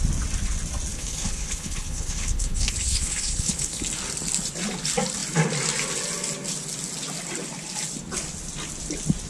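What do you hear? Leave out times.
Water from a garden hose running and splashing onto a concrete slab, a steady hiss, with a few sharp knocks.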